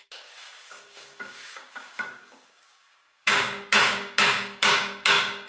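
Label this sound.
hammer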